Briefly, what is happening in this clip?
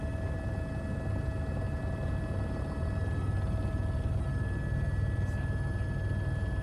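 Airbus H125 helicopter in flight, heard from inside the cabin: the steady drone of its turboshaft engine and rotors, with a constant high whine over a heavy low rumble.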